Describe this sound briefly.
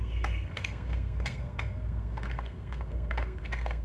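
Irregular plastic clicks and taps as the battery cover is fitted and pressed onto the back of a toy drone's handheld remote control.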